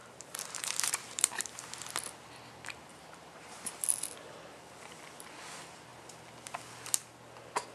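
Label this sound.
play mat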